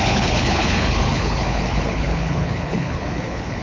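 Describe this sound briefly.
A road vehicle driving past.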